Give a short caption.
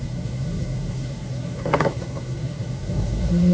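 Jeep TJ engine idling, heard from inside the open-topped cabin as a steady low hum.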